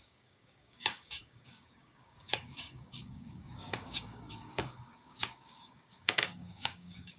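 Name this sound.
pencil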